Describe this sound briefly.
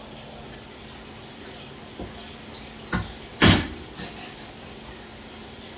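Cleaver chopping raw meat on a cutting board.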